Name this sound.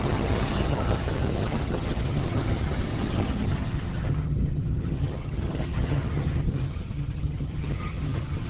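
toboggan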